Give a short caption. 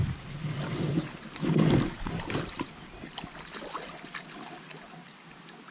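A small hooked fish splashing at the water's surface as it is reeled in on a rod, with bumps from rod and landing-net handling.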